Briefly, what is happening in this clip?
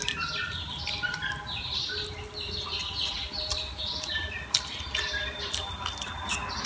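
Small birds chirping in quick, repeated calls, over close chewing of chicken wings with small wet clicks.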